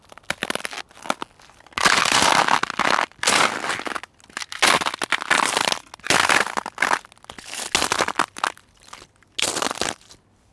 Soundscapes > Nature
Steps on ice. ice cracking. ice breaking.
crack, cracking, ice